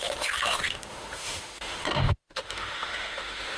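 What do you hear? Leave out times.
A knife cuts through strawberries on a wooden cutting board with sharp knocks.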